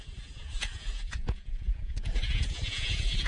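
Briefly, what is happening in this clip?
Snowboard sliding and scraping over snow, with knocks and clatter as the board hits bumps and a low wind rumble on the GoPro's microphone.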